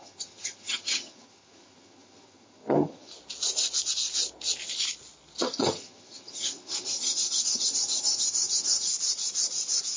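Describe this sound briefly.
A brass saw spine scrubbed back and forth with an abrasive pad.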